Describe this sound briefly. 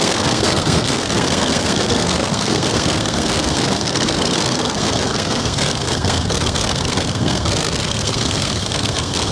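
Cars running at high speed on a highway: a steady mix of engine, tyre and wind noise, with wind buffeting the microphone.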